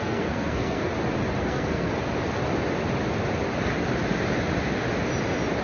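Ocean surf at low tide: a steady, even wash of noise, with no single wave standing out.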